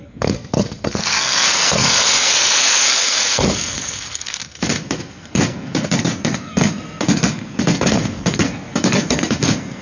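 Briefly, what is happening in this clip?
Fireworks display firing low-level effects.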